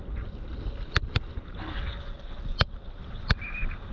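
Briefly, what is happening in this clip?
Water splashing and rushing along a stand-up paddleboard as it is paddled, with wind rumbling on the microphone.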